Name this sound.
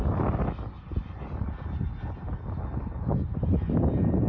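model jet turbine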